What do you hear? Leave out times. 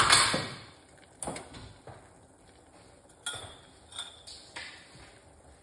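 Kitchenware clatter: several separate knocks and clinks of pots and utensils spread through the stretch.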